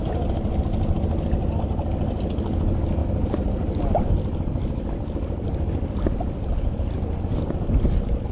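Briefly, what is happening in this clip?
Wind buffeting the microphone over choppy sea water, a steady low rumble.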